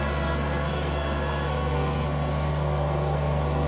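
Diesel engine of a Kubota BX subcompact tractor, a three-cylinder, running steadily at an even speed as the tractor drives along.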